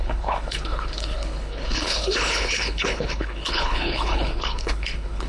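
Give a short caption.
Close-miked biting and chewing of pan-fried lamb-intestine sausage stuffed with meat: many short, sharp mouth clicks one after another.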